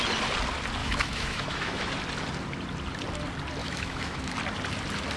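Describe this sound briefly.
Steady low drone of a motorboat engine out on the water, over a continuous hiss of wind and water.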